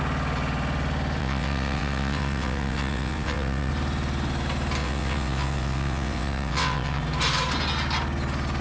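DAF XF 480 truck's diesel engine running at a steady speed to power its Kennis 14R loader crane while the grab is swung. Near the end come two short bursts of hiss and rattle.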